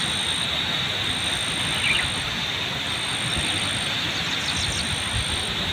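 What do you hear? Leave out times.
Steady insect chorus.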